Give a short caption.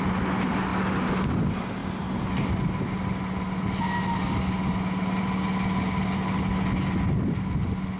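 Fire engine's diesel engine idling with a steady drone, with a few short air-brake hisses.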